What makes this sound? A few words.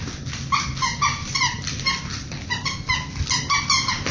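dog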